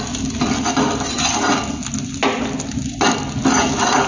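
Chopped garlic sizzling in hot olive oil in a stainless-steel frying pan, stirred with a metal ladle that scrapes and clinks against the pan several times.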